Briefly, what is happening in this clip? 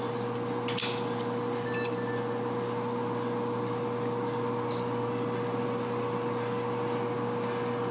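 A steady low machine hum runs throughout.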